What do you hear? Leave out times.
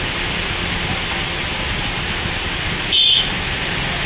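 Steady background noise with a low rumble.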